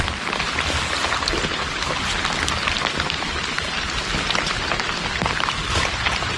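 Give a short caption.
Steady light rain falling on the creek water, a continuous patter of many small drop ticks.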